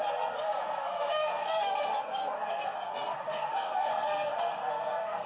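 A flock of swans honking, many calls overlapping into a dense, continuous chorus.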